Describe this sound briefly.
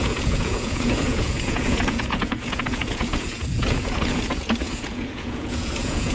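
Hardtail mountain bike ridden fast down a dirt and gravel trail: tyres rolling and crunching over loose ground and the bike rattling, with wind rushing over the camera microphone.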